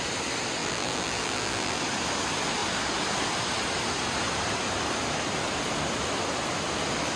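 A waterfall plunging into a rock pool: a steady rush of falling water.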